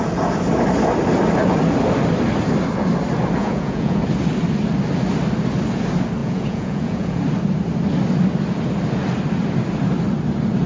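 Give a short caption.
Heavy freight train hauled by an electric locomotive passing close below.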